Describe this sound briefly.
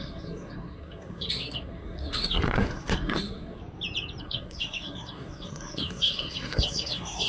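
Baby chicks peeping.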